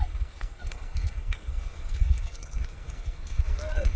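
Mountain bike rattling and clattering down a rough dirt trail, with heavy wind buffeting the handlebar-mounted camera's microphone. A brief shout is heard just after the start and again near the end.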